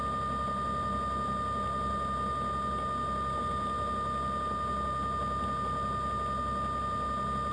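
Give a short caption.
Underwater diver propulsion vehicle's electric motor running at constant speed: a steady high whine over a low hum, with no change in pitch or level.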